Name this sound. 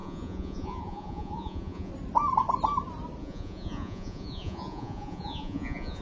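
zebra dove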